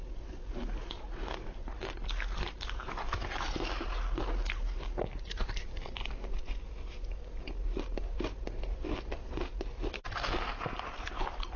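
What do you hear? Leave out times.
Close-miked crunching and chewing of shaved ice: many crisp crunches in quick succession as mouthfuls of ice are bitten and chewed.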